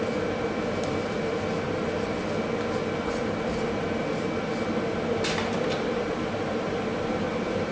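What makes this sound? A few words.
welder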